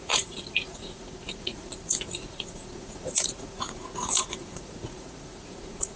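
Crisp crust of bánh tiêu (Vietnamese hollow fried bread) crackling as it is handled and pulled apart: a few short, scattered crunches, the sharpest about halfway through, with near silence between.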